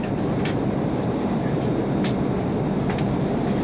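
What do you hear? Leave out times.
Steady cabin noise inside an Airbus A340-300 on descent: engine and airflow rumble heard from a window seat beside the wing.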